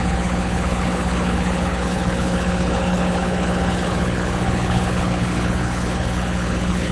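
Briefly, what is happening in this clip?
Steady mechanical hum with a constant hiss, unchanging throughout, with several low steady tones.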